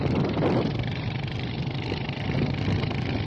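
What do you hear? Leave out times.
Engines running loudly and steadily.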